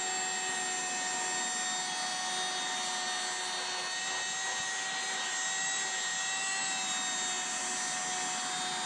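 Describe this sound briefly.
Dirt Devil Ultra hand vacuum running steadily with a high motor whine.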